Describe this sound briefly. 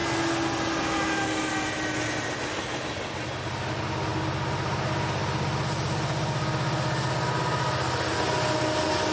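Union Pacific EMD diesel locomotives (two SD70Ms and an SD60, two-stroke V16 engines) working upgrade as they approach and pass.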